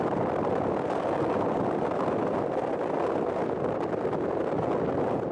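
Wind on the microphone: a steady, loud rushing noise.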